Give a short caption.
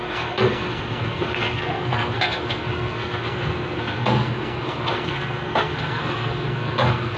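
Eggs being cracked open by hand into flour in a stainless-steel dough mixer bowl.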